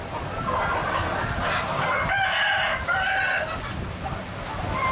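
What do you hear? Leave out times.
A large, crowded flock of chickens clucking continuously, with roosters crowing several times over the clucking.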